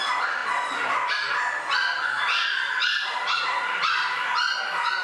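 Dogs whining and yipping: a steady, overlapping run of high whines without a break.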